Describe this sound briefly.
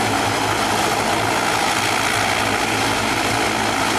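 Twin Pratt & Whitney Canada PW127 turboprop engines of an ATR 42-500 running steadily while the aircraft taxis: a constant propeller drone with several steady engine tones.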